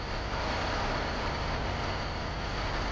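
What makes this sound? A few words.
rushing noise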